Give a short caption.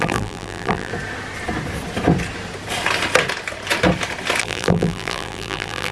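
Handheld manual can opener clicking and clunking on a tin can in irregular strokes. The opener is bent, so it grips and cuts badly.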